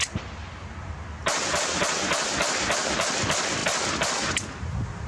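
Glock 44 .22 LR pistol fired in a fast string of about a dozen shots, roughly four a second, starting about a second in and stopping near the end. A couple of sharp clicks from the pistol being handled come before the shots.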